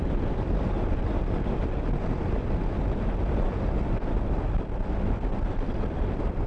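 Motorcycle on the move at road speed: a steady rush of wind over the microphone mixed with engine and road rumble.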